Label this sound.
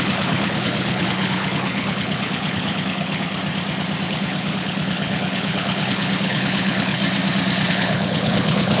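van engine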